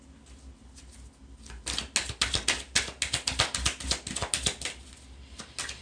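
A deck of oracle cards shuffled by hand: a quick run of sharp card flicks and taps, starting about two seconds in and lasting about three seconds, with a few more near the end.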